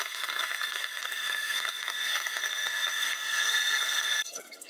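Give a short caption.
Electric hot-air popcorn popper running: a steady fan whine and rush of hot air, with kernels popping and popcorn tumbling out of the chute.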